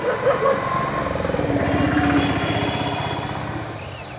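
A motor vehicle's engine passing close by, growing louder to a peak about halfway and then fading away.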